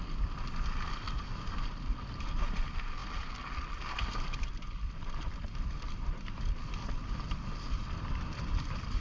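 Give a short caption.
Mountain bike riding along a dirt trail: wind rushing over the camera microphone over the rumble of the tyres.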